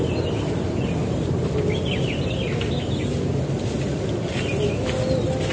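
Outdoor ambience: a steady low background noise with faint bird chirps, a short run of quick falling chirps about one and a half seconds in, over a thin constant high tone.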